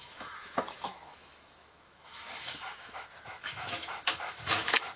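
A black-and-white collie panting while caught in barbed wire. Sharp snaps and rustling come in bursts, busiest in the second half.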